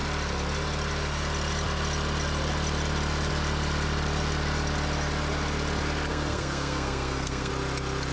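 Kawasaki FJ100 single-cylinder four-stroke engine of an Iseki VR350F mini tiller running steadily; its note changes slightly about six and a half seconds in.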